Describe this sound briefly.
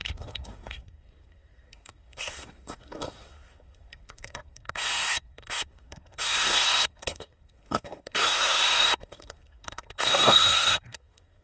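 Yellow cordless drill-driver whirring in about a dozen short bursts as it spins out the cover bolts on a Honda Dio scooter's air filter housing and variator side. Small clinks of bolts and parts being handled come in between the bursts.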